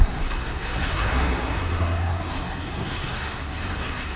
Soundscapes > Urban
Subject : Recording the church bells in Gergueil, from a small corner in the "Rue de la Barrière" street. Date YMD : 2025 September 02. Start rec at 06h58 ended 07h06 Location : 2 Rue de la Barrière, 21410 Gergueil. Sennheiser MKE600 with stock windcover. P48, no filter. A manfroto monopod was used. Weather : Clear sky, a little bit of wind (10km/h). 12°c ish Weather says "Humidity: 100%" I don't buy it... Processing : Trimmed and normalised in Audacity. Notes : Bells ring only at 7am, 12h mid day, 7pm. And a little before the hour (like 40s). No re-rings 5min after or whatnot.